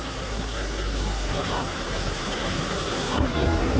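Steady splashing of a stone fountain's falling water. About three and a half seconds in it cuts off, leaving a lower rumble of street ambience.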